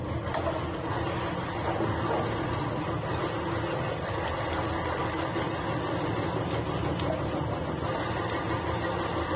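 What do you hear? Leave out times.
Electric stainless-steel meat grinder running steadily under load, its motor and auger mincing raw meat through the cutting plate.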